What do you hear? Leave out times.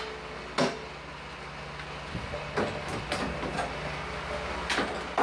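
Scattered knocks, clunks and scrapes of a long wall shelf being handled, lifted and repositioned against a wall, over a steady background hum.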